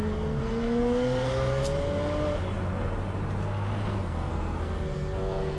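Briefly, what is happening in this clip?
Car engine being driven, its pitch climbing during runs of acceleration and dropping back several times over, with steady road noise underneath.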